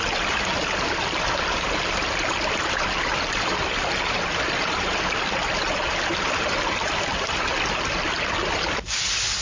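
A small stream flowing and trickling with a steady rush of water. About eight and a half seconds in, the sound switches abruptly to a brighter, louder hiss for a couple of seconds, then fades down near the end.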